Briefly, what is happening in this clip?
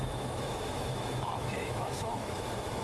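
Boeing 737 jet engines at low power, heard from inside the cockpit while the airliner rolls and taxis: a steady low hum.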